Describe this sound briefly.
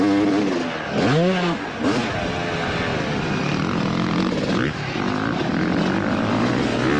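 Suzuki RM250 two-stroke single-cylinder motocross engine under load, its note rising and falling over and over as the throttle is opened and closed and the gears change.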